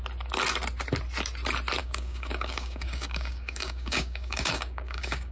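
Hands tearing and crinkling open a wrapped package, a run of sharp crackles, loudest about half a second in and twice more between three and a half and four and a half seconds in.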